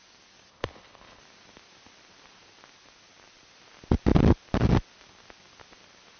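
Old film soundtrack running out on blank leader: faint hiss with scattered clicks and pops, a sharp pop about half a second in, then three loud, rough bursts of noise in quick succession about four seconds in.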